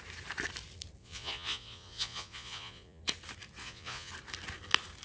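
Rustling and crinkling as the hatchet multitool's small carry case is handled, with scattered light clicks and taps.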